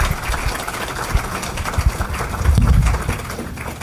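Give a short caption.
Audience applauding.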